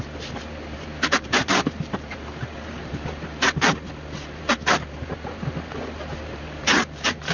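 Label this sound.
packing tape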